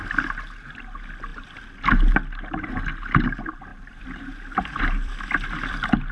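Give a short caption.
A kayak moving through choppy water: irregular splashing and slapping of waves against the hull, mixed with splashes from the paddle.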